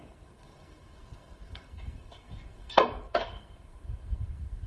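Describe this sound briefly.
A fat-bike wheel and tire being handled while a rag is pulled out from under the freshly seated tire bead.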